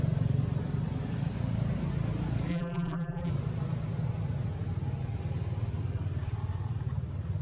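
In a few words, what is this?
engine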